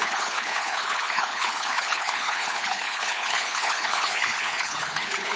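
Audience applauding steadily, the clapping of a full hall.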